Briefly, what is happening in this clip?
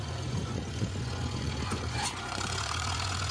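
Farmall Cub tractor's four-cylinder engine running under load, pulling a homemade I-beam grading blade through rocky soil.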